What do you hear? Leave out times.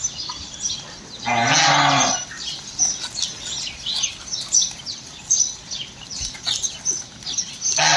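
Goats bleating behind the pen's wire mesh, about six short calls spread out.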